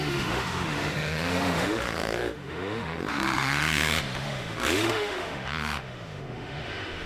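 Motocross bike engines revving hard, their pitch climbing and falling with each burst of throttle as the bikes ride the jumps. More than one bike is heard. The sound changes abruptly about two and a half seconds in, and a few short hissing bursts follow.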